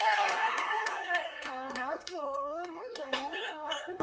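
A small group clapping along at about three claps a second, with excited voices calling out over it.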